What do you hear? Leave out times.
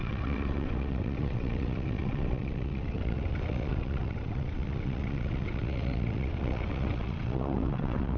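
A vehicle driving along a road: steady engine, tyre and wind noise with no letting up.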